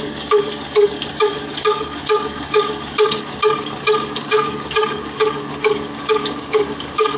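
Fine Mughal single-cylinder horizontal diesel engine with a big flywheel, running steadily while it belt-drives a flour mill. It beats evenly at about two firing strokes a second, each one a sharp knock with a short metallic ring.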